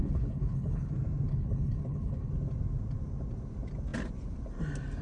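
Car engine and road noise heard from inside the cabin, easing off as the car slows to a stop. There is a sharp click about four seconds in and a short high tone near the end.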